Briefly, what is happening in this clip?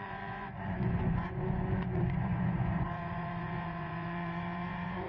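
Spec Miata's four-cylinder race engine at full throttle, heard on board.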